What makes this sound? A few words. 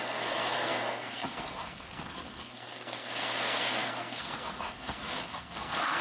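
sponge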